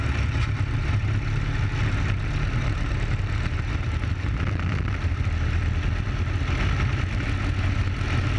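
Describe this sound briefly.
Briggs & Stratton Animal single-cylinder four-stroke kart engine running hard at racing speed, heard onboard.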